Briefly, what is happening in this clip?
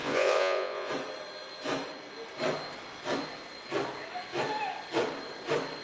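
Queensland Rail BB18¼ class steam locomotive starting away with a train.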